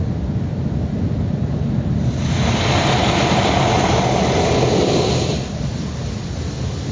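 Automatic car wash heard from inside the car: a steady low rumble of the wash machinery, with a loud hissing rush of spray or air against the body starting about two seconds in and cutting off about three seconds later.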